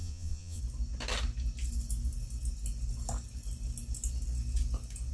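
Pop Rocks popping candy crackling in an open mouth held close to the microphone: a few scattered pops and crackles, the biggest about a second in. A steady low hum runs underneath.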